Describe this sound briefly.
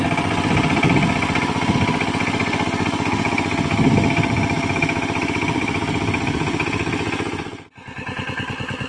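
Two-wheel power tiller (walking tractor) with iron cage wheels working a flooded paddy field, its single-cylinder engine running steadily under load.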